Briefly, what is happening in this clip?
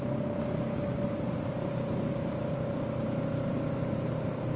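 Honda Rebel 500's parallel-twin engine running steadily at a cruise of around 40 mph, heard from the saddle with wind and road noise and a steady thin tone over the low hum.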